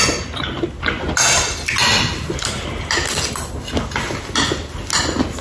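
Forks and spoons clinking and scraping against dinner plates as people eat: a steady run of sharp clicks and scrapes, the loudest about a second in.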